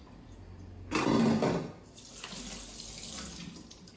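Water running from a kitchen tap into a sink as a pot is rinsed by hand. About a second in, a louder splash lasts under a second.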